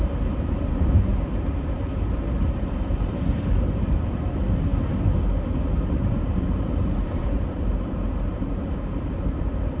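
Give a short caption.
A steady low rumbling noise with no pauses.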